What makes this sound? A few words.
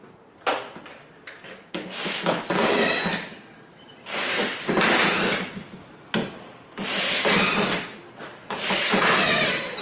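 cordless driver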